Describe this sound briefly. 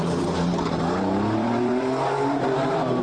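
Off-road competition truck engines revving hard, their pitch rising and falling over and over as the throttle is worked.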